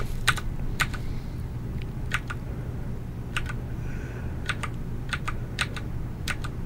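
A computer keyboard key tapped again and again, about a dozen sharp, separate clicks at uneven spacing, over a faint steady hum. These are the presses that skip a YouTube video forward five seconds at a time.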